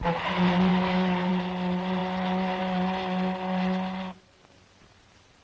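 A ship's whistle sounding one long, steady blast of about four seconds, the signal of a liner about to leave its pier.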